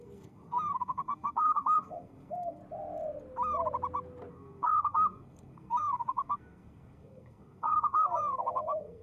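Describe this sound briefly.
Zebra dove (perkutut) cooing.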